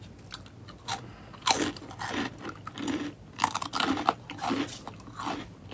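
Crunching and chewing on crisp, puffed shrimp-flavoured chip sticks, in a run of irregular crunches.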